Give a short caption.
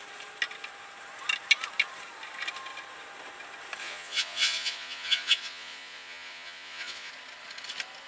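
Scattered light clicks and rustles of cables being threaded through a plastic cable chain.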